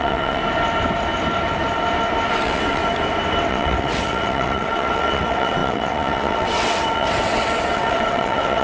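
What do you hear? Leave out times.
A DB Cargo Class 66 diesel-electric locomotive, with its two-stroke V12 engine, approaches at low speed and passes close by. It grows steadily louder, and a steady high whine sits over the engine rumble.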